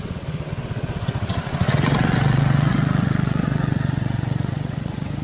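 Small motorcycle engine running close by, getting louder about one and a half seconds in and then slowly fading.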